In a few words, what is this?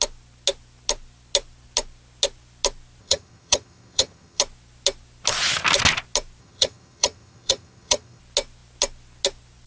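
clock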